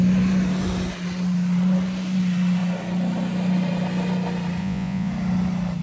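A pulling tractor's engine running flat out on a pull down the track: a loud, steady, deep drone with a noisy blast over it, easing off a little, then cutting off suddenly near the end.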